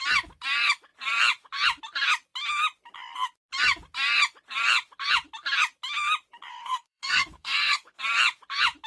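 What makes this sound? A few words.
bird, lion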